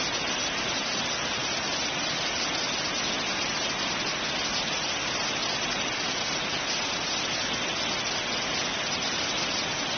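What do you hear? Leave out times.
Iguazu Falls, with heavy, muddy brown water pouring over the cascades, makes a steady, unbroken rush of falling water that does not change throughout.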